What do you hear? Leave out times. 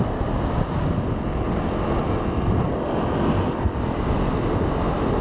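Wind rushing and buffeting over the microphone of a Yamaha 250 dual-sport motorcycle on the move, with the engine running underneath.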